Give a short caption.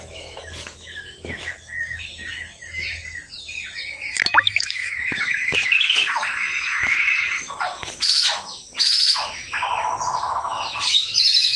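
White-rumped shamas singing: rapid, varied high chirps.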